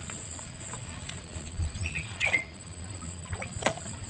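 A bamboo lift-net pole and frame creaking and knocking as the net is lowered into the water, with a short squeak about halfway through and a few light knocks. A steady high insect drone runs underneath.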